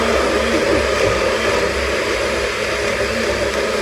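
NutriBullet personal blender running steadily, its motor whirring as it blends a smoothie with ice and frozen fruit in the cup.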